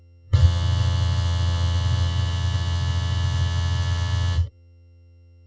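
Electric football game's vibrating metal field buzzing: one steady, loud electric buzz lasting about four seconds that starts about half a second in and cuts off suddenly.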